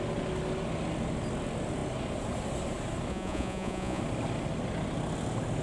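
Steady engine and road noise of a car and motorbikes driving slowly over a railway level crossing.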